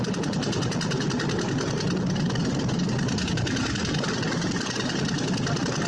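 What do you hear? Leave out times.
Diesel engine of a loaded Mitsubishi Fuso Colt Diesel dump truck running under load as the truck drives through shallow river water and over gravel.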